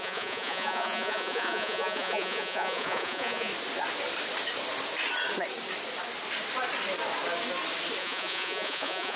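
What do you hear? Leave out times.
Meat sizzling on a restaurant hot-plate grill, a steady hiss, under the chatter of a busy dining room with a few sharp clinks.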